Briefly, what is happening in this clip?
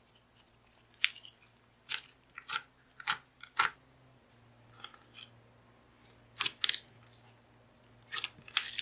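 Slime being squeezed, poked and stretched between fingers, giving irregular runs of small wet clicks and pops with short pauses between handfuls.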